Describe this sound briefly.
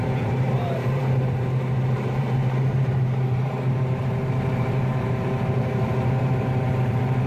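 Combine harvester running steadily while harvesting alfalfa seed, heard from inside the cab: a loud, even machine drone with a strong low hum and a faint steady whine above it.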